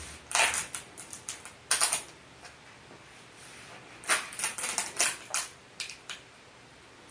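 Blue painter's tape being pulled off its roll in short crackling peels, two main runs of pulls with a pause between, as it is laid along the top of a wall.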